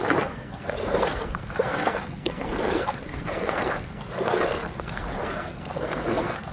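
Water sloshing as a person wades through knee-deep floodwater, a swish with each step, over and over.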